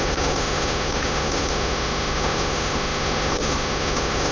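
Typing on a computer keyboard: irregular key clicks over a steady background hiss.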